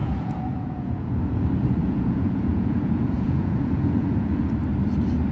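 Steady low rumble of traffic on the nearby toll road and flyover.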